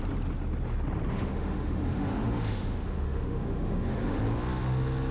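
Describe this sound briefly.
Side-by-side UTV's engine revving up and falling back over and over as it races around a dirt motocross track. There are occasional sharp knocks now and then.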